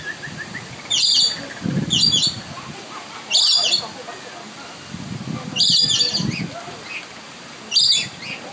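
Blue-streaked lory calls: five short, high-pitched screeches at uneven intervals of one to two seconds.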